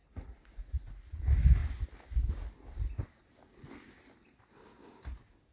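Footsteps and camera handling: soft, irregular thumps through the first half, with a brief rustle about one and a half seconds in, then only faint scattered bumps.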